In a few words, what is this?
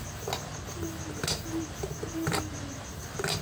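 handling noise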